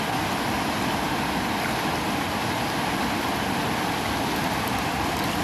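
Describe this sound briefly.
Steady rushing of a river flowing over stones, with a few faint clicks as the Nikon D500's command dial is turned to change the shutter speed.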